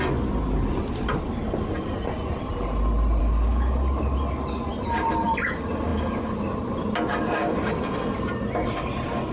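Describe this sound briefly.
Handheld gas torch hissing steadily while a flat scraper blade works blistering paint off a steel panel, with scattered scrapes and sharp clicks of the blade on the metal.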